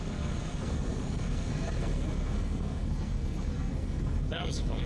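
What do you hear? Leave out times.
Jet ski engine running steadily, with wind noise on the microphone.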